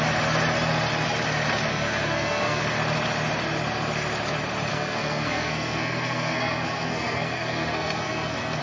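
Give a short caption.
Compact tractor's diesel engine running steadily while it pulls a rotavator through waterlogged mud, with the churning of water and soil underneath; the sound fades gradually as the tractor moves away.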